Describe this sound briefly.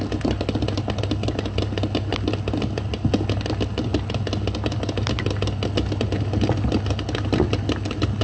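Eggs boiling in a pot of water: a dense, even stream of quick bubbling ticks and pops, over a low steady hum.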